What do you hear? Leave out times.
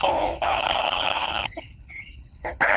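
Collared kingfisher nestlings giving harsh, raspy begging calls almost without a break.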